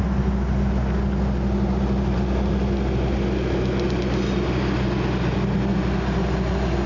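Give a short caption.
KAI diesel-hauled passenger train running past close by: locomotive and coaches rolling along the rails in a loud, steady rush of noise.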